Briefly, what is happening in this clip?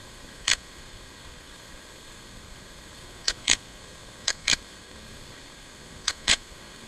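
Computer mouse buttons clicking, in single clicks and quick pairs at irregular intervals.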